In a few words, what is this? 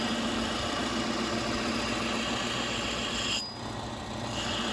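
belt sander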